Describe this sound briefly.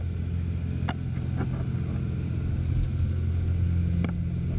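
Sport fishing boat's inboard engine running under way, heard from inside the cabin: a steady low drone with scattered light clicks and knocks over it.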